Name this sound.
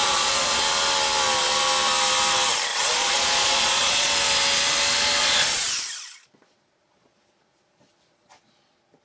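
jigsaw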